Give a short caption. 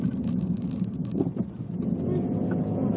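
Inside a moving car: a steady low rumble of engine and road noise.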